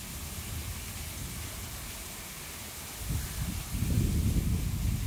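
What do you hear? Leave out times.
Heavy rain falling in a steady hiss, with low rumbles of thunder coming and going.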